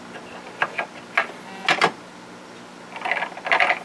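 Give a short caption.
Keystrokes on a Commodore 64 keyboard: single clicks at an uneven pace as a command is typed in, over a faint steady hum.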